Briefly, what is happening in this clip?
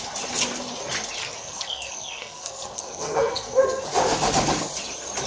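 Mixed aviary birds.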